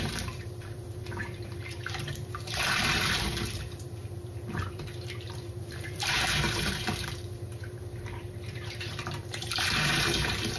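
A soaked foam sponge squeezed and released in a sink of soapy rinse water: four squishy splashes about every three and a half seconds, with quieter dripping between them over a steady low hum.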